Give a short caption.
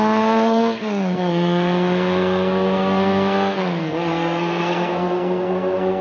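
Opel Kadett GT/E rally car's four-cylinder engine revving hard as it approaches, passes close and pulls away, its pitch climbing and dropping back at each gear change.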